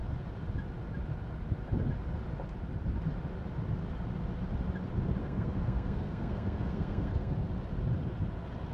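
Mitsubishi Pajero running in a steady low rumble while driving off-road, with wind buffeting the microphone.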